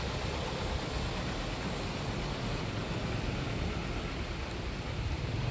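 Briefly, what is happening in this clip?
Motorbikes and a truck driving along a flooded road, their engines running steadily and close by, with the wheels going through the water.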